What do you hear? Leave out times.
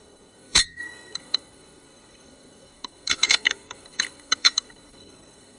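Metallic clicks from a .177 PCP air rifle: one sharp, loud crack with a short ring after it.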